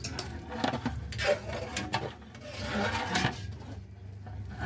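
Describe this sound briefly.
Long-handled perforated steel ladle clanking and scraping against a large metal biryani pot as chicken with masala is stirred, irregular metal knocks over a steady low hum.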